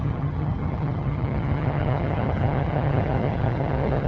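Electric commuter train running over an elevated railway viaduct overhead. Its steady rumble grows louder about one and a half seconds in.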